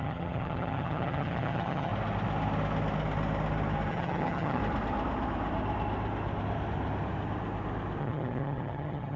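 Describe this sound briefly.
Diesel engine of a pneumatic-tyred road roller running steadily as it compacts fresh asphalt, a continuous low hum, with car traffic passing.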